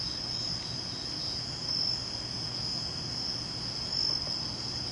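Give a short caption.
Crickets singing at night, a steady high-pitched trill.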